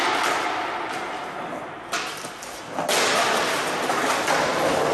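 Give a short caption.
Skateboard wheels rolling on a concrete garage floor, with several sharp clacks of a board hitting the ground.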